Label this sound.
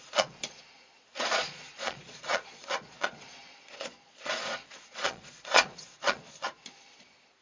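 knife whittling wood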